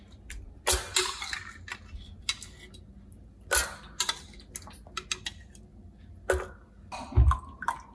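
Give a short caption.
Scattered clinks and scrapes of a metal spoon against a bowl as soaked nuts and grains are spooned out, with a few short splashes of water.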